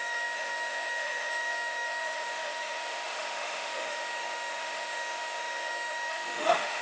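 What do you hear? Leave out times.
Hand-held hair dryer running steadily at one speed: a rushing airflow with a steady motor whine. A few brief sounds break in over it.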